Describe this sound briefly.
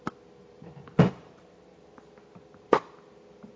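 Tennis balls being hit.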